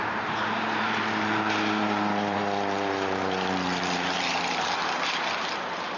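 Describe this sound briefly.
Cessna 208B Caravan's single PT6A turboprop engine and propeller droning as the plane flies low past on its landing approach.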